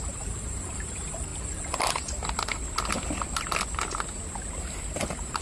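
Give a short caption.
Shallow stream water trickling and lapping, under a constant high-pitched tone.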